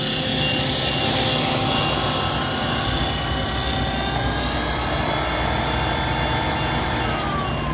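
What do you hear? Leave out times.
RC helicopter's motor and rotor whining in a hover, the pitch drifting with throttle.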